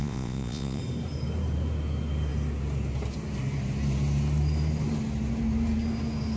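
Car engine running steadily, heard from inside the cabin with road noise. About three and a half seconds in, the drone gets louder and rises in pitch as the car accelerates.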